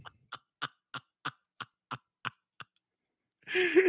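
A man's stifled laughter in short, regular pulses, about three a second, breaking into a louder laugh near the end.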